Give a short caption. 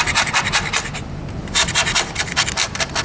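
Blue chalk pastel stick scraped against a utility knife blade, grinding it into powder.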